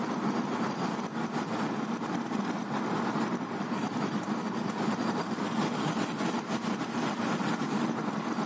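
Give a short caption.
Steady road and engine noise inside a moving car's cabin.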